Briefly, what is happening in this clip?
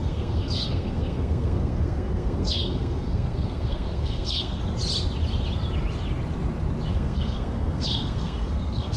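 Small birds chirping: short, sharp chirps in irregular clusters, with a few quiet gaps, over a steady low background rumble.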